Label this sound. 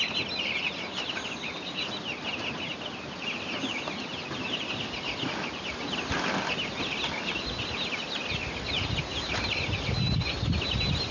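chicks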